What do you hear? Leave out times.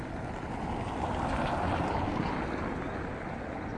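A car passing close by on a cobblestone street.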